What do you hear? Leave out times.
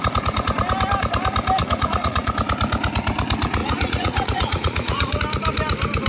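Single-cylinder Petter-type diesel engine driving a tube-well water pump, running steadily with fast, even, loud exhaust beats.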